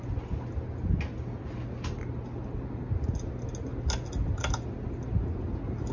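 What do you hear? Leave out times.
Ceiling fan running with a steady low hum, with several sharp clicks from its pull-chain speed switch as it is worked up to high.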